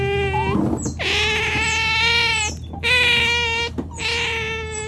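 Otters calling in a run of about four long, high, steady-pitched whines, each a second or more long, with short breaks between them.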